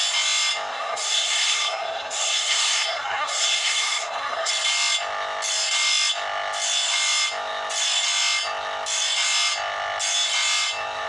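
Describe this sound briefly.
Electric motor-driven abrasive wheel grinding the steel teeth of a long sawmill saw blade, sharpening it tooth by tooth.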